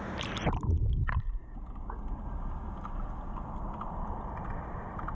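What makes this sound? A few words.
water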